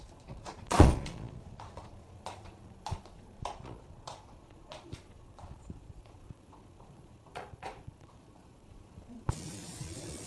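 A hotel room door thumps loudly about half a second in, followed by scattered light clicks and knocks of footsteps and a breakfast tray being carried in. Just before the end, steady running water starts, filling a bathtub.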